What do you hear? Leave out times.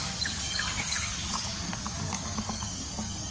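Outdoor ambience.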